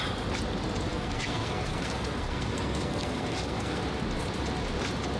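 Steady low rumbling background noise, with a few faint short ticks.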